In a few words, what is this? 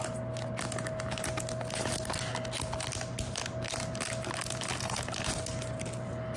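foil wrapper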